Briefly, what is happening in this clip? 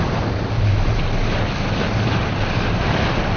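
Car driving along a rough paved road: a steady low drone of engine and tyres, with wind rushing over the microphone.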